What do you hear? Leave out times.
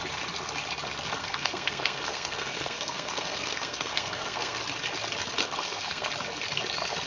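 A hose's water jet splashing steadily into a metal tub that is already full of water, a constant gushing hiss with small splashes and ticks scattered through it.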